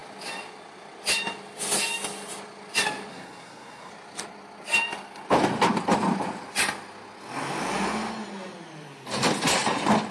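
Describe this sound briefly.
Front-loader garbage truck working a steel dumpster.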